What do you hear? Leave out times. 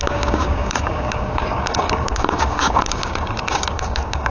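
Handling noise from a small camera being moved and rubbed by hand: many sharp clicks and crackles over a steady low rumble.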